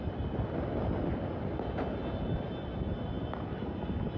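Scattered distant firecracker pops and bangs over a steady low city rumble: a couple of sharp cracks about two seconds in, another a little later, and a deeper thump near the end.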